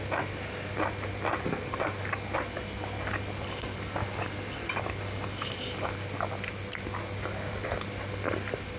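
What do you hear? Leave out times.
Close-miked chewing and mouth sounds of someone eating rice and paneer by hand.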